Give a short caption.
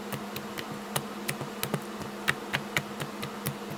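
Glossy purple slime being poked, pressed and folded by fingertips, giving off dozens of small sharp clicks and pops at an irregular pace. A steady low hum runs underneath.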